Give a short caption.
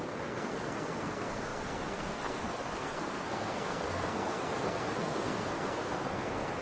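Small mountain creek rushing steadily over rocks in shallow riffles, heard close up.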